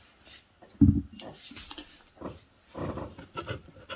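A glass beer bottle set down on a table with one dull knock about a second in, followed by faint rustles and small clicks of handling.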